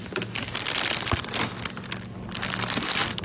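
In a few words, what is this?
packaging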